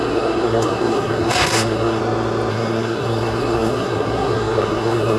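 Steady low room hum, with one short rustle about one and a half seconds in: hands handling the aluminium-foil strips and metal electrodes of an orange battery.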